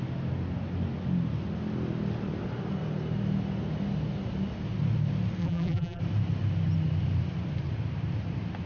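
Steady low rumble of outdoor background noise, swelling and easing slightly, with no voices.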